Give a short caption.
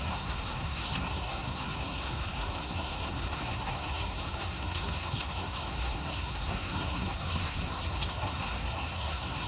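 Steady trickle of water running over the stones of a rocky stream bed, with a low rumble underneath.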